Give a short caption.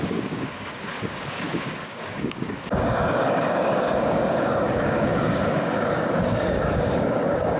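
Yellowstone hot springs boiling and steaming.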